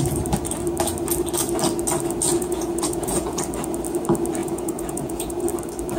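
Spoon clicking and scraping in a bowl of cereal while someone eats, a run of small irregular clicks with one sharper knock of the spoon on the bowl about two-thirds of the way through. A faint steady hum underneath.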